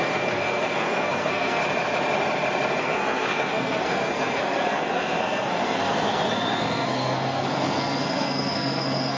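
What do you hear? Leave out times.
1992 Autocar ACL tandem-axle truck's diesel engine idling steadily.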